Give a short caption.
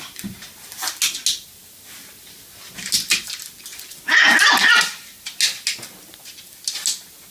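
Chihuahua puppy barking in short, high bursts, a few at a time, separated by pauses.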